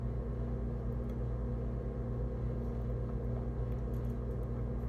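Room tone: a steady low hum with a faint hiss over it, and a few faint clicks about four seconds in.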